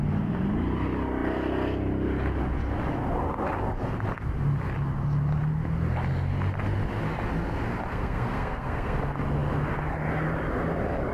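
A motor vehicle's engine running, its pitch climbing about half a second in and shifting up and down over the rest.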